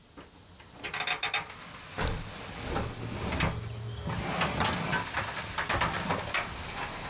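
A casket being slid out along the deck of a hearse by hand: a series of sharp clicks, knocks and rattles in clusters as it is pulled.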